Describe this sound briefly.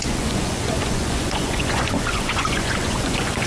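Canoe paddle strokes in calm water: the paddle dipping and pulling with small splashes and drips, and three sharp knocks.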